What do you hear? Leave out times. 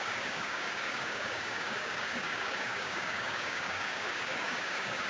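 Steady rain falling, an even hiss with no breaks or changes.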